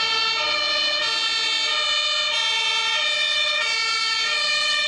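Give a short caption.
German two-tone emergency-vehicle sirens (Martinhorn) sounding their alternating high and low notes as a column of fire-brigade vehicles approaches and passes.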